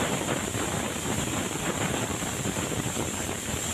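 Aluminium pressure cooker venting steam through its whistle weight: a loud, steady hiss with a thin, high whistling tone on top, the sign that the cooker is up to pressure.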